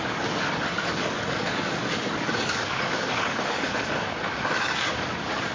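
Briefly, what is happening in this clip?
Freight train of open-top gravel hopper cars rolling past at steady speed: steel wheels running on the rail with a continuous rumble and the clickety-clack of wheels over rail joints.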